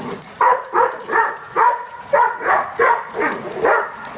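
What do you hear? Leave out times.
Dogs barking in play.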